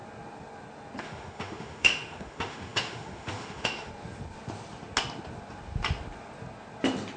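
Wooden rolling pin rolling out dough on a floured stainless-steel counter: a faint, irregular series of light clicks and knocks, about a dozen, as the pin and its handles knock, the sharpest about two seconds in.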